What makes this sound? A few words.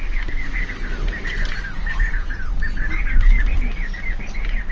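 bird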